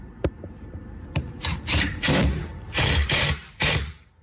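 Cordless drill driving a screw through a metal bracket into wood, run in four short bursts of the trigger.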